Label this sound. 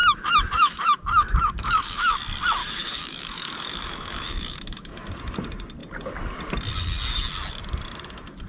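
gull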